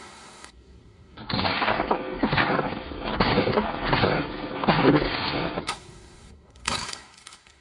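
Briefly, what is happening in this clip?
Car tyres crushing assorted household objects.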